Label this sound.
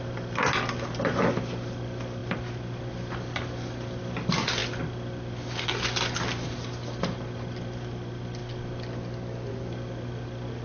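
workbench handling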